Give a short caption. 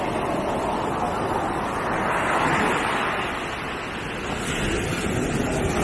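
Ocean surf breaking on a sandy beach.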